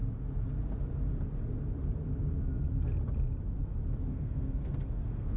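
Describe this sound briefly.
Daihatsu Mira Tocot's small three-cylinder engine and tyres giving a steady low rumble as the car drives along.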